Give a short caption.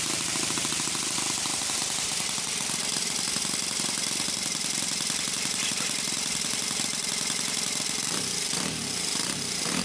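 Saito 14 cc four-stroke model aircraft engine running on the ground with its propeller spinning, being revved up and down.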